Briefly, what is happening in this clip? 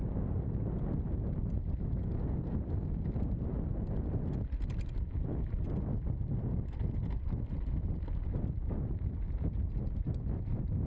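Mountain bike rolling steadily down a dirt track: tyres crunching and the bike rattling over bumps, mixed with wind buffeting the microphone of a handlebar-mounted camera.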